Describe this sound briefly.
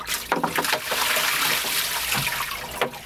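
A few sharp plastic clicks as the knotmeter paddlewheel sensor is worked out of its thru-hull fitting.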